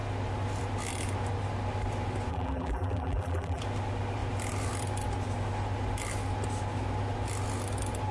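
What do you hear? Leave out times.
Paper sticker strips being peeled from their backing and smoothed onto a planner page.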